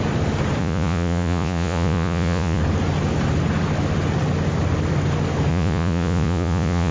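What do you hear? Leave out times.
Motorboat engine running steadily under way, a constant low drone, with water rushing along the hull.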